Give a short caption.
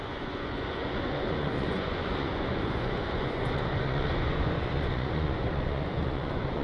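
Boeing 777-300ER's twin GE90 turbofan engines at takeoff thrust as the airliner climbs away just after lift-off.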